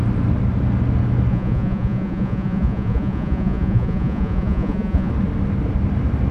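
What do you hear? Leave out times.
Vehicle driving along a road, recorded from outside: a steady low rumble of engine, tyre and wind noise.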